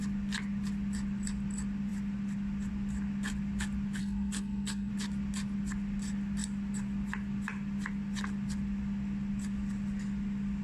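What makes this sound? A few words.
spatula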